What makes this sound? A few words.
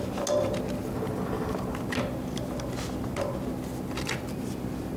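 hex key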